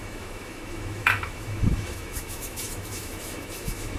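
Hands working soft dough into balls on a marble board: quiet rubbing and handling sounds with a few soft knocks, the last about three and a half seconds in as a palm presses a dough ball against the board.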